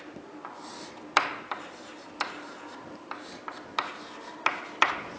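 Chalk writing numerals on a chalkboard: a faint series of short, irregular taps and scrapes, about ten in all.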